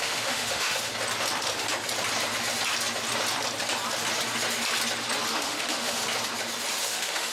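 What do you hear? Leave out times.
Antique letterpress printing presses running, including an Original Heidelberg platen press, with a steady mechanical clatter of rapid clicks and clacks.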